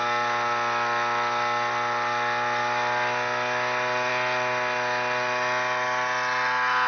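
Homemade pulse motor running on a five-winding toroidal coil, its magnet rotor spinning at speed: a steady, loud whine with many overtones whose pitch sinks slightly. It is drawing about 7 watts with several windings in series, with a charger as its load.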